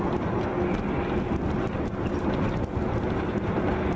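Steady low engine drone and road noise heard from inside a moving vehicle's cab, with a faint steady hum.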